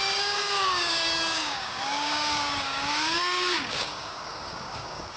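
Electric ducted-fan unit of an RC X-31 park jet whining as the throttle changes: the pitch sags about a second in, climbs again, then falls away sharply about three and a half seconds in, with a couple of sharp clicks as it cuts out.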